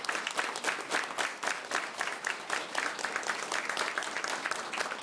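A crowd applauding: many people clapping at once in a dense, steady patter that eases slightly near the end.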